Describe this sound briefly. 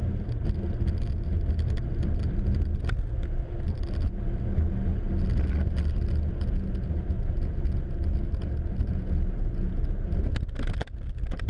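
Twin outboard motors running steadily under load while towing a cabin cruiser, with wind buffeting the microphone and rushing water over the engine note.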